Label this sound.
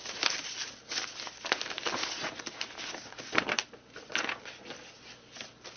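paper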